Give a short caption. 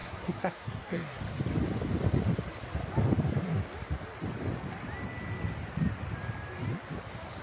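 Shallow river running over stones, a steady rush of water.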